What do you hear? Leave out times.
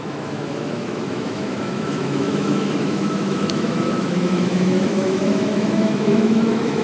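Double-deck V-set intercity electric train departing and accelerating past.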